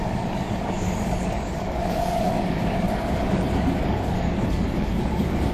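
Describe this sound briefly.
Athens Metro Line 2 train running, heard from inside the carriage.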